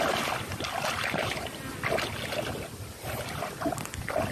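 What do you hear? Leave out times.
Shallow pond water sloshing and splashing in irregular surges as a man wades through it and works a cast net, throwing it and hauling it back in.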